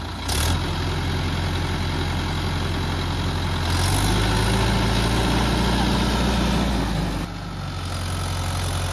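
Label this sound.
tractor engine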